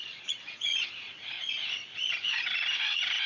Arnarstapavegur, Arnarstapi, Iceland - Local Birds, Summer, Morning time
Local Birds, Summer, Morning time